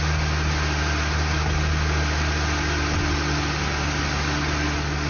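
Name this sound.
car engine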